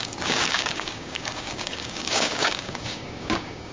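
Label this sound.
aluminium foil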